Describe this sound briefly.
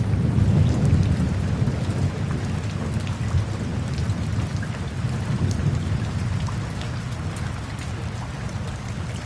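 Steady rain falling on a wet paved surface, with fine drop splashes throughout.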